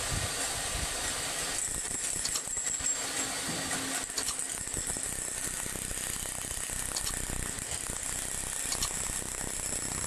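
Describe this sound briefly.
Handheld electric demolition hammer chipping high spots off a concrete wall: a loud, continuous hammering rattle of the bit against concrete, with a steady high ringing.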